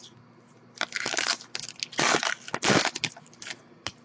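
Foil trading-card pack wrappers crinkling and crumpling as they are handled, in short noisy bursts: one about a second in, then louder ones around two and three seconds in.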